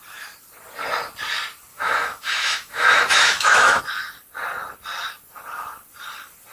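A man panting hard, out of breath: short gasping breaths about two a second, loudest a little past the middle and easing off towards the end.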